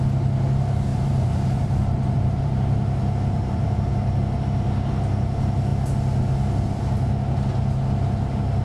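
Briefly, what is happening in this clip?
Van Hool AG300 bus with a DAF PR228S diesel engine running steadily, heard from inside the passenger cabin: an even low drone with a thin steady whine above it and the odd faint rattle click.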